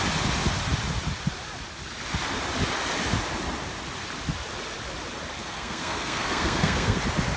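Small sea waves breaking and washing up on a sandy beach, the surf swelling and easing every few seconds, with wind rumbling on the microphone.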